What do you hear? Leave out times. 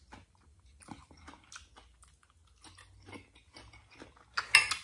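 A person chewing and biting food, with crunchy bites of fried milkfish, rice and mussels, and now and then a light clink of a spoon or shells against a glass dish.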